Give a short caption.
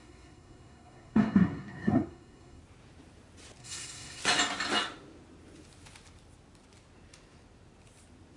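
Objects being handled on a hard surface over quiet room tone.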